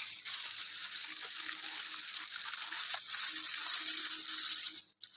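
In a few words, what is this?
aluminium foil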